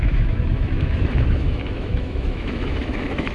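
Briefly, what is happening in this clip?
Mountain bike rolling fast down a gravel road: tyres crunching and crackling over loose stones, with the bike rattling and wind buffeting the action-camera microphone.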